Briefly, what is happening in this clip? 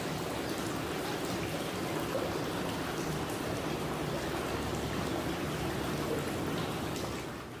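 Artificial rain shower of water spray pattering steadily onto the surface of a concrete broodfish tank, the kind of shower given to koi and shing brood fish to bring them to spawn.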